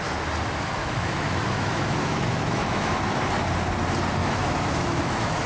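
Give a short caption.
Outdoor background noise of road traffic.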